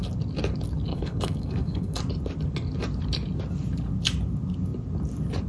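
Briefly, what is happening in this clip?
Close-up chewing of a mouthful of raw salad: romaine lettuce, red cabbage and raw vegetables. Quiet, irregular crunches with scattered sharp little clicks.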